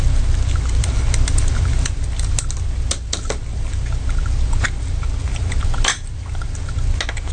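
Small screwdriver clicking and scraping on the screws of a plastic emergency-call pendant as its case is unscrewed and pulled open, with scattered sharp plastic clicks and rattles over a steady low hum.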